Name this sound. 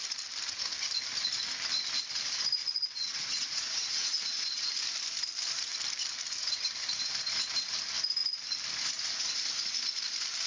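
toy train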